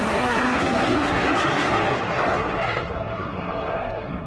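Saab JAS 39 Gripen fighter's Volvo RM12 turbofan: loud jet noise from a display pass, which fades slightly and turns duller as its high hiss drops away about three seconds in.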